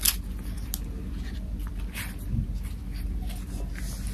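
Rustling and crinkling of a burrito wrapper as it is handled and folded back around the burrito, with a few short crackles, the loudest just after the start.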